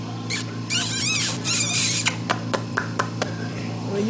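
A young child making high-pitched squeaky vocal sounds for about a second, followed by a quick run of about six sharp clicks, over a steady low hum.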